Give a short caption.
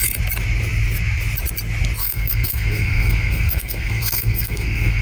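Steel barber's scissors snipping hair over a comb in short, irregular snips, some sharper than others, over a steady low background hum.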